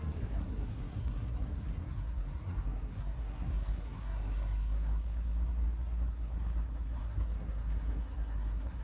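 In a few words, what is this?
wind noise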